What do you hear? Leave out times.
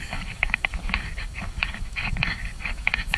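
Footsteps on a laminate floor in an empty room.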